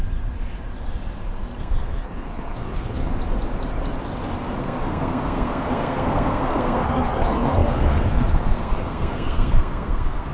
Cruz das Almas, BA, Brasil - Parque Sumaúma
Captacao de audio feita no parque sumaúma, bairro nobre localizado no centro da cidade de Cruz Das Almas-Bahia, Aparelho utilizado PCM DR40